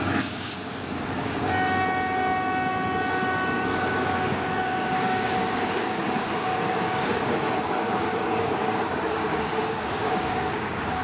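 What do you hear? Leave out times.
Diesel-hauled passenger train arriving at the platform, its engine note dropping as it slows.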